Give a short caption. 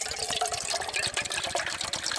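Two sharp metal clinks as a metal camping pot is set on its stove.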